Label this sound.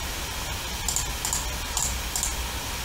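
computer mouse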